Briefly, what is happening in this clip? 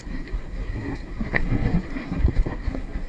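Mountain bike riding down a rocky dirt singletrack.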